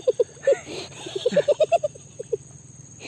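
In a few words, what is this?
animal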